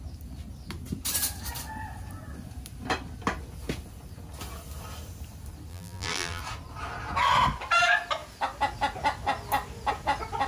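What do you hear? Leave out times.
Chickens clucking.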